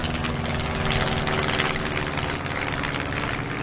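Piston engine and pusher propeller of a Rutan canard homebuilt flying past: a steady droning hum.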